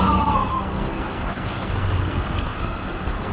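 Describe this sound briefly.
An emergency-vehicle siren wailing.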